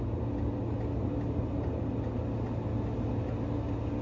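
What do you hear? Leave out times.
A large vehicle's engine running steadily close by: a loud, even low drone with a constant hum that neither rises nor falls.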